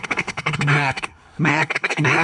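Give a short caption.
Duck calls blown in quick succession: rapid chuckling and quacking, used to pull in circling ducks, with a steady low drone underneath that breaks off several times.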